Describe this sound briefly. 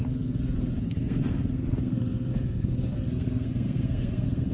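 Dirt bike engine idling steadily, with a few faint light scrapes and clicks over it.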